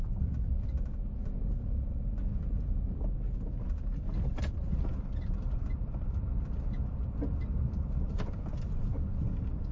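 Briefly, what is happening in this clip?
Truck engine running steadily while the truck drives along, with a low rumble and road noise heard from inside the cab.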